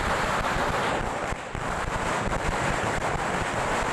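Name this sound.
firecracker string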